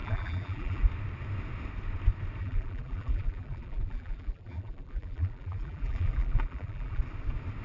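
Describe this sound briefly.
Wind buffeting the camera microphone while a mountain bike descends a rocky dirt trail, with the uneven rumble and rattle of the tyres and bike jolting over the ground.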